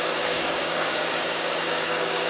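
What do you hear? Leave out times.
Pressure washer running as its wand sprays water against a pickup truck: a steady motor hum under a hiss of spray.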